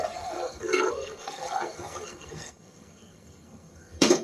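Metal spoon stirring spiced jaggery syrup in a steel pot, scraping against the pot, then two sharp metal clanks near the end as the spoon knocks the pot.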